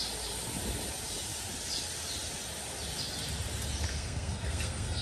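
Outdoor background with a low rumble that grows louder about three seconds in. Faint, short, high bird chirps, often in pairs, come every second or so.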